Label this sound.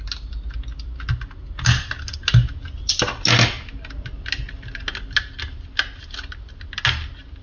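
computer mouse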